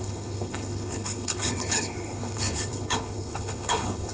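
A wire whisk stirring thick spinach béchamel in a stainless steel pan, its wires scraping and clicking against the pan in irregular strokes as cheese is worked in to melt.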